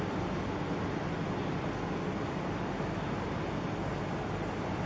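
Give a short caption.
Roller heat transfer machine running as it feeds many strips of lanyard webbing, a loud, steady, even machine noise with no distinct rhythm or tone.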